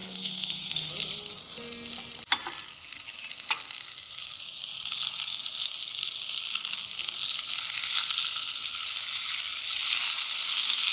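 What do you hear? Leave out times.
Masala-stuffed okra pieces frying in hot groundnut oil in a cast-iron pan: a sizzle that grows louder as more pieces go in, with a couple of sharp clicks.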